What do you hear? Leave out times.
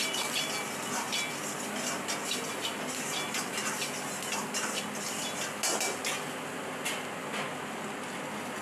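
Steel ladle scraping and knocking against a wok during stir-frying, over a steady sizzle of food frying in hot oil.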